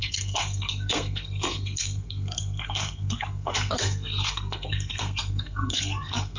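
A person eating close to the microphone: chewing soft chicken and potato, with small, irregular mouth clicks and the scrape of a spoon on a plate.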